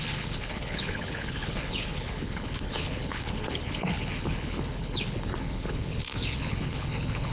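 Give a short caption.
Outdoor nature ambience.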